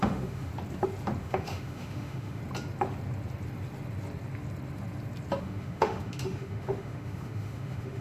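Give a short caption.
Wooden spoon stirring diced vegetables in a thick sauce in a large aluminium pot on low heat. It scrapes and knocks against the pot at irregular intervals, over a steady low hum.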